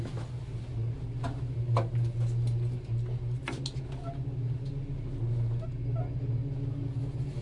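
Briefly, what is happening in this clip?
A Sotetsu 7000 series train's Hitachi GTO-VVVF inverter and traction motors winding down in pitch as the train brakes.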